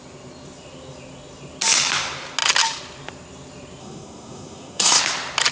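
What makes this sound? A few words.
rifle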